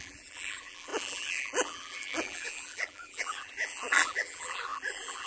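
Little black cormorant chicks begging at the nest as an adult feeds them: a quick series of short calls, several a second, the loudest about four seconds in.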